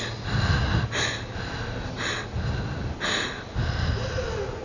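A girl crying, with a series of short gasping breaths about once a second, picked up close on a handheld microphone.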